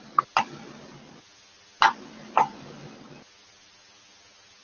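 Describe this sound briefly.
Computer mouse button clicks picked up close to the microphone.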